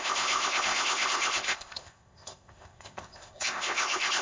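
Nissan S-Cargo's starter motor cranking the engine in two attempts of about two seconds each, and the engine does not catch. It is fuel-starved: fuel is not getting through to the pump.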